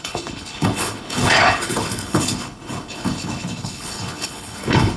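Rustling and handling of the packing of a home multi gym, its plastic-wrapped parts and cardboard box, with a loud sharp crackle about one and a half seconds in and a shorter one near the end.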